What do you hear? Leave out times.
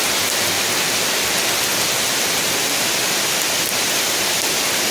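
Steady rain falling on trees and a lawn, an even hiss, with a few louder drops ticking now and then.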